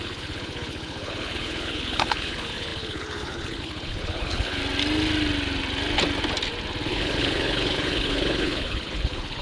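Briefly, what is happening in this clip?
Honda Super Cub C50's small single-cylinder four-stroke engine running under way.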